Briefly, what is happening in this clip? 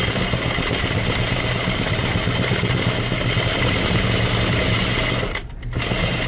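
Sewing machine running steadily, stitching pinned lace appliqué onto dress fabric, in stretches broken by about six brief stops.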